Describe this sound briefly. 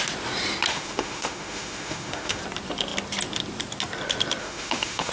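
Socket ratchet clicking in irregular short bursts as it turns a Honda NTV 650 V-twin's crankshaft over by hand. The crank is being rotated to bring the FT timing mark to the notch with the cylinder on its compression stroke, for setting valve clearances.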